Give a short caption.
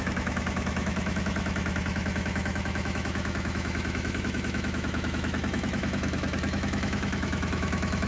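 Two-wheel hand tractor's engine running steadily with a rapid, even chugging beat.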